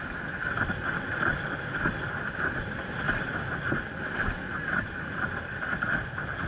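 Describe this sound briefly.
Water rushing and slapping against a windsurf board as it sails through choppy water: a steady hiss broken by frequent small splashes.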